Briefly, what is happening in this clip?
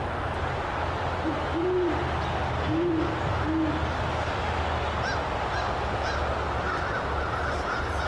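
Great horned owl hooting.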